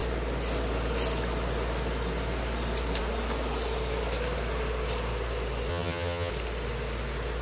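Steady engine drone of a water tanker truck running while it draws water from the stream, holding an even pitch.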